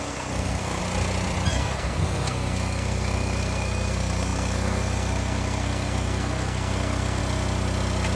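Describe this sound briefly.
Engine powering a hydraulic knuckle-boom log loader with a grapple, running steadily.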